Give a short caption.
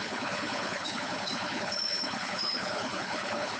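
Steady rush of a flowing river.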